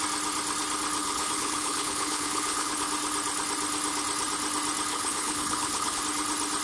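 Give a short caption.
An Earth Fuji 10 hp piston air compressor, with an electric motor belt-driving two twin-cylinder pumps, running steadily under load as it pumps up its tank.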